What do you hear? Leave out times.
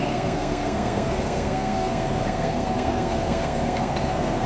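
Outdoor condenser unit of an LG Dual Inverter 1.5-ton split air conditioner running.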